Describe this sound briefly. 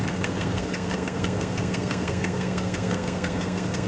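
Running noise inside the cab of an FS E.636 electric locomotive on the move: a steady hum over an even rumble of machinery and wheels on rail, unchanged throughout.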